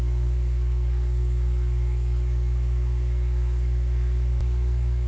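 Steady low electrical mains hum on the recording, with one faint click near the end.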